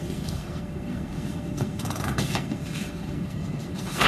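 Soft paper rustles from a picture book being handled and its page turned: a few brief rustles over faint room tone, the strongest near the end.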